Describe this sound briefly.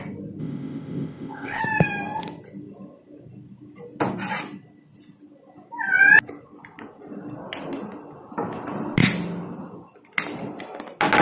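Glass candle jars set down one after another on a glass tabletop: a string of separate clinks and knocks.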